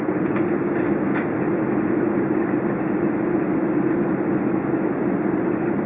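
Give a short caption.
Cabin noise inside an Airbus A330 airliner taxiing after landing: a steady rumble of engines and airflow.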